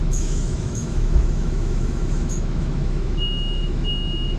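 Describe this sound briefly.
Solaris Urbino 8.9 city bus heard from inside the cabin: a steady low diesel-and-road rumble.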